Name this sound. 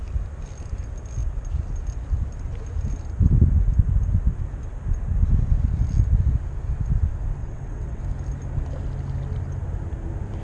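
wind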